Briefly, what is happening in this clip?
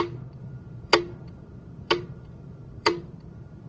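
Countdown-leader ticks.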